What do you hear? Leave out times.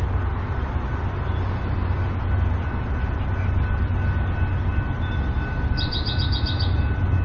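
BNSF diesel-electric freight locomotive approaching under power, its engine a steady low rumble.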